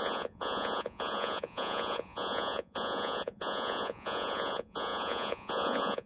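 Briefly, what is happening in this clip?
FM static hiss from a Börne portable radio's speaker as it is stepped up the band one channel at a time.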